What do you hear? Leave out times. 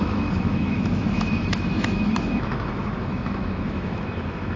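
Outdoor field recording: a steady low rumble with a thin steady high tone and a few scattered light clicks, slowly fading.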